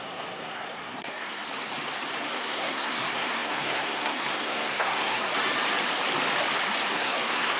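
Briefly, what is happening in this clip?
A shallow stream running over rocks, a continuous rush of water.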